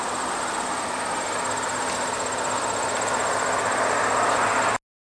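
Outdoor field ambience with crickets giving a steady high trill over a soft, even hum. It cuts off abruptly about four and a half seconds in.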